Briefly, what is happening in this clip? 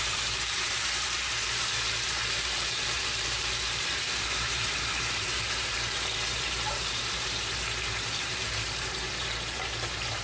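Chopped mutton liver with onion and tomato sizzles in hot oil on a tawa griddle.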